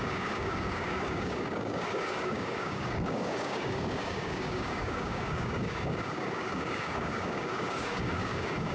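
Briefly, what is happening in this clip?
An electric freight locomotive approaches and passes.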